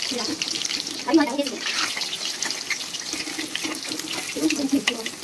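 Battered chops shallow-frying in hot oil in a wok, a steady sizzle thick with fine crackles.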